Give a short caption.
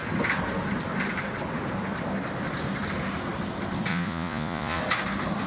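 Tooth roller log debarker running: logs tumbling and rattling against the toothed rollers as their bark is stripped off. A dense, steady mechanical clatter.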